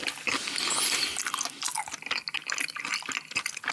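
Close-miked chewing of a mouthful of seasoned raw beef tartare (yukhoe): dense, irregular mouth clicks and smacks.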